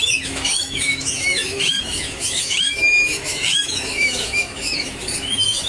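Many caged birds chirping and squawking at once, a dense, high-pitched chorus of overlapping short calls that keeps going without a pause.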